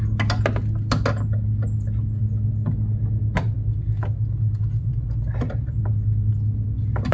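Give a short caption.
Hands working on a van's plastic front grill and trim panel: scattered clicks, taps and knocks of plastic over a steady low hum.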